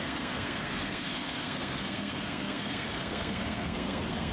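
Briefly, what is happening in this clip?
Automatic toilet-paper roll cutting and packing line running: the log cutter, roll conveyors and packing machine together make a dense, steady machine noise.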